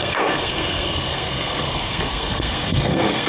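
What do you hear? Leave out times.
Knife cutting limes on a bamboo cutting board.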